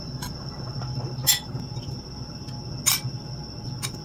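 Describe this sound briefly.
Scattered light clicks of a kitchen utensil against a bowl, about six separate ticks, as rice and chicken filling are placed onto a nori sheet, over a faint steady hum.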